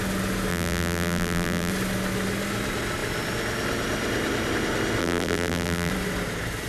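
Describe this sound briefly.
36-volt golf cart motor spinning a Geo Metro automatic transmission through a homemade drive adapter: a steady whirring hum with some vibration.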